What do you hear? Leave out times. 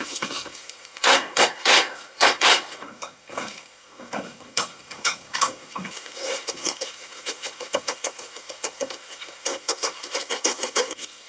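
Small metal toy-car parts clicking and clinking as they are handled and fitted together during reassembly.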